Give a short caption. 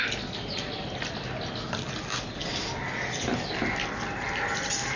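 Close-up eating sounds: wet chewing and lip smacking as two people eat rice and curry with their hands, with fingers squelching through rice and gravy on the plates. The sounds come as frequent sharp wet clicks and smacks.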